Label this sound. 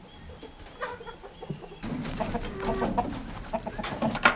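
chicken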